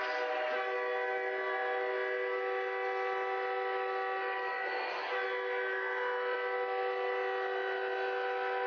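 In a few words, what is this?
goal horn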